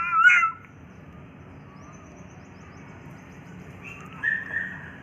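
A toddler's high-pitched squeal, its pitch sliding up and down, lasting about a second. Then a quieter stretch with faint high chirps in the background.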